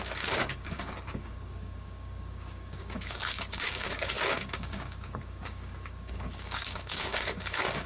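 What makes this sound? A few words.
plastic wrapper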